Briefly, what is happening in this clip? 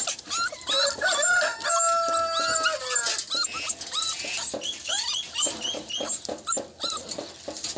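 Rottweiler puppies whining and yipping in quick runs of short high calls.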